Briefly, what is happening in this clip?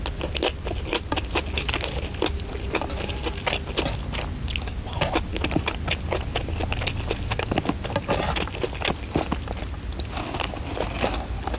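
Close-miked eating: chewing and biting rice with omelette and sambal matah eaten by hand, with irregular crunches and wet mouth clicks throughout.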